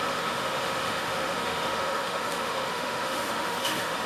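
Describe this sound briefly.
A wood lathe spinning a long wooden blank while a hand-held turning tool cuts into it: a continuous rasping of the tool on the wood over a steady hum.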